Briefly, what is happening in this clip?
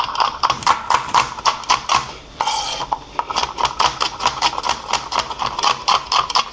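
Chef's knife chopping onion on a plastic cutting board.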